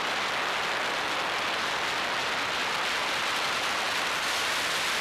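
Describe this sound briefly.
Airflow and motor noise from a model airplane in flight, picked up by its onboard camera's microphone: a loud, steady rush of air.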